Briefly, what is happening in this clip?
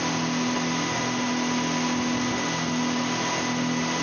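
Speedboat's outboard engines running steadily at cruising speed, a constant drone with no change in pitch, over the rushing noise of the wake and the wind.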